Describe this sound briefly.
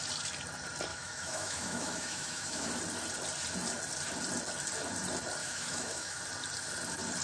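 Kitchen tap running steadily into a stainless steel sink, the stream splashing on the steel basin as it is rinsed.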